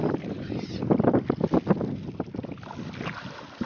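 Water splashing irregularly as people wade and run through shallow river water, with wind buffeting the microphone.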